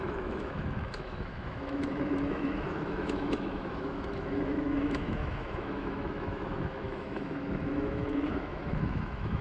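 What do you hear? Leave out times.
A small electric motor whining, its pitch shifting up and down, over a heavy rumble of wind on the microphone and scattered sharp rattling clicks.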